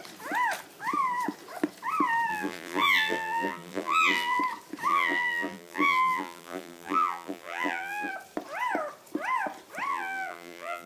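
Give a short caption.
Newborn puppy crying.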